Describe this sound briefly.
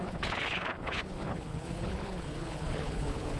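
Camera drone's motors and propellers running, heard from the onboard camera: a steady hum whose pitch wavers up and down as the drone flies.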